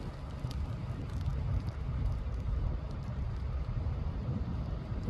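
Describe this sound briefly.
Strong wind buffeting the microphone in a heavy snowstorm: a steady, uneven low rumble, with faint scattered ticks of blowing snow.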